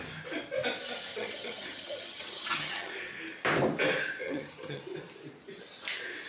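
Kitchen tap running into a stainless steel sink for a few seconds, cut short by a sharp clatter about three and a half seconds in, the loudest moment, then smaller knocks of things being handled.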